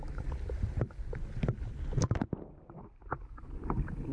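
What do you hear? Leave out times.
Muffled underwater sound from a camera microphone held below the surface as a largemouth bass is released.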